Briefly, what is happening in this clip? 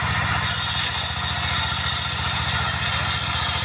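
Engine of a portable sawmill running steadily.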